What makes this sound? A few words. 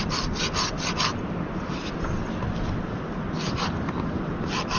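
scraping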